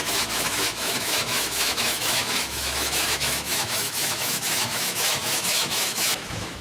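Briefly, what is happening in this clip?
Hand sanding of the fibreglass-and-epoxy-coated plywood canoe hull.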